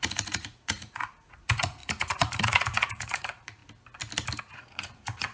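Typing on a Tezarre TK61 Pro 60% mechanical keyboard with clicky Gateron optical blue switches: two quick runs of key clicks, then a few scattered keystrokes that stop about five seconds in.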